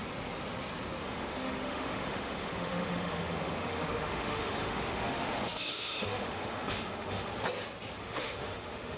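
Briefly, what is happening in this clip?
An old Riga-built street tram running past on its rails, with a steady rumble of wheels and running gear.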